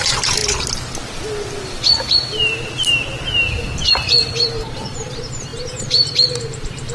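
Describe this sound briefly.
Several birds calling.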